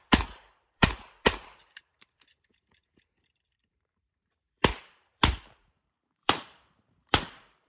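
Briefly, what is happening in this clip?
Handgun fired in a rapid string.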